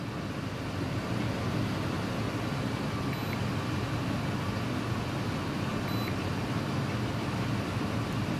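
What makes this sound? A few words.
scan tool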